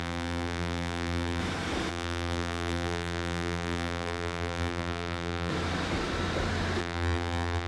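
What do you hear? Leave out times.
A Class 150 and a Class 143 Pacer diesel multiple unit pulling out of the platform, their underfloor diesel engines working under power with a steady low hum, growing slowly louder as the train draws past.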